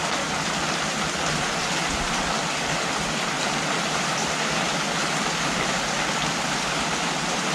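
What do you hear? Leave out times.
Steady rain falling: an even hiss with a few sharp drop ticks now and then.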